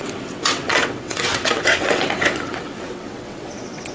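A quick, irregular run of light clicks and small knocks lasting about two seconds, starting just under a second in: the CRT TV chassis board's aluminium heatsink being moved and multimeter test leads being handled.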